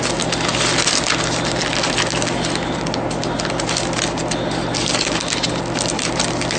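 Paper sticker sheets and clear plastic sleeves rustling and crinkling as a hand flips through a stack of them, with irregular small crackles and taps.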